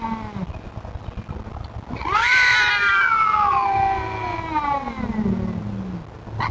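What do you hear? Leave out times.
Feral domestic cat yowling at an intruding cat in a territorial face-off: two long, drawn-out warning yowls, each sliding down in pitch.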